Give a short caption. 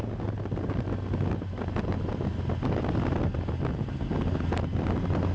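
Caterham race car's engine running at low, steady revs under heavy wind buffeting on the onboard microphone as the open car slows down.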